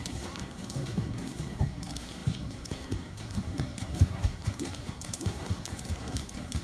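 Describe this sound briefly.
Hoofbeats of a ridden horse moving over sand arena footing, a steady run of footfalls.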